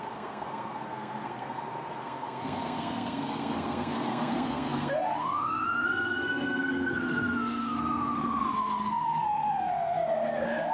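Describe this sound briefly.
Fire engine pulling away with its diesel engine running.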